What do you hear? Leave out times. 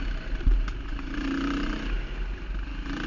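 Off-road motorcycle engine running along a dirt trail.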